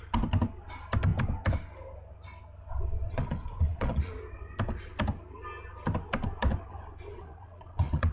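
Typing on a computer keyboard: sharp key clicks in short, irregular runs with brief pauses, over a low steady hum.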